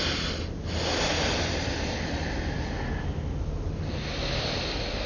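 A woman breathing slowly and deeply through the nose: three long, soft breaths, one after another, over a low steady room hum.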